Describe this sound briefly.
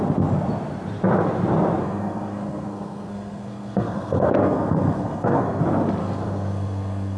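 Explosions and gunfire.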